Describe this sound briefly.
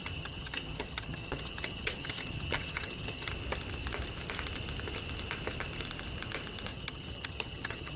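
Insects chirping.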